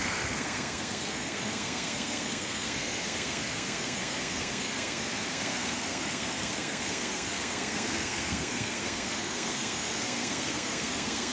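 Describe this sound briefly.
Mountain waterfall rushing down a steep rock face.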